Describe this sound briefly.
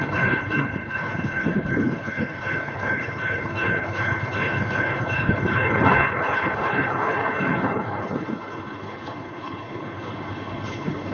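An approaching freight train led by a GE Dash 8-40CW locomotive, its rumble building.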